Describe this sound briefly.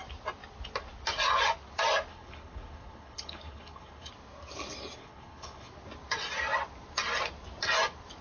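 Person eating ramen: a dozen or so short separate bursts of slurping and chewing, with utensils clicking against the bowl.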